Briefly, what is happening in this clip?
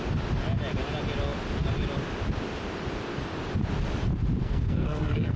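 Wind buffeting the microphone in gusts, a heavy low rumble, over the wash of small waves on a sandy beach.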